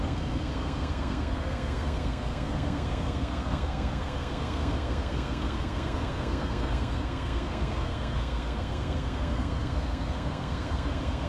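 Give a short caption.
Steady mechanical hum and rush of rooftop HVAC equipment running, heaviest in the low range.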